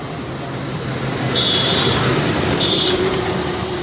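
Road traffic passing close by: a motorcycle coming up the road and a truck driving past, their engines and tyre noise growing louder toward the middle. A few short high-pitched beeps sound over it.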